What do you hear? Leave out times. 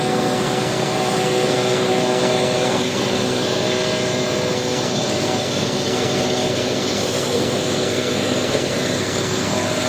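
Septic-tank vacuum truck's engine running steadily, powering the suction through the hose in the sewer drain.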